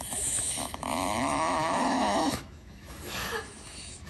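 Staffordshire bull terrier 'talking': a long, grumbling, warbling whine that wavers up and down in pitch and stops about two and a half seconds in, followed by a shorter, quieter one. It is the dog's demanding 'yelling', begging for its ball, which is stuck out of reach behind the couch.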